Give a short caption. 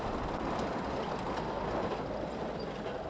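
Hyundai Galloper SUV's engine running as it works over dirt mounds and ruts off-road. A few sharp knocks stand out.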